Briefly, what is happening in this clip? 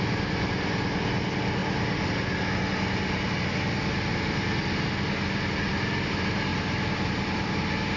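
An engine running steadily, loud and unchanging.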